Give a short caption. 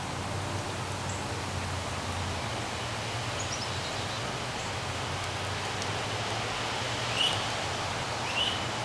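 Steady rumble of road traffic with a low engine hum throughout.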